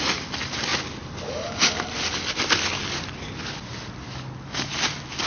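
Dry fallen leaves crunching and rustling in irregular bursts under a dog's paws and a walker's feet as the dog bounds through them.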